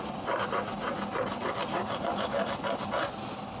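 Fingernail scratching back and forth across a wooden offcut coated in a thick layer of black oil-based paint, a quick series of short scratchy strokes, a few a second. The thick paint coat scores under the nail.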